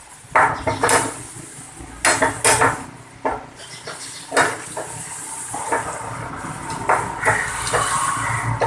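A long-handled perforated metal skimmer clicking and scraping against the metal pot as it turns wheat-and-egg batter balls deep-frying in oil. Under the clicks the oil sizzles steadily, more strongly in the second half.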